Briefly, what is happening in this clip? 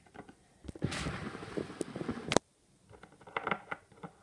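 Small plastic toy figures and toy furniture being handled and set down on a wooden tabletop: scattered clicks, taps and knocks.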